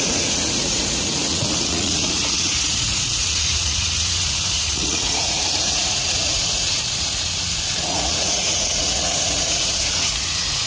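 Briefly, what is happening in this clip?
Running water gushing and splashing over a foam air filter element held under the stream as it is rinsed of soap.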